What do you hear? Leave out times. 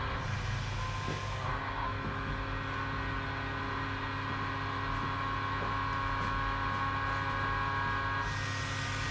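Vacuum pump running with a steady, even hum as it draws down the vacuum bag over a resin-infusion layup.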